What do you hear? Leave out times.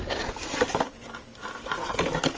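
Cardboard packaging handled by hand: the flaps of an opened box rustle and scrape in irregular bursts.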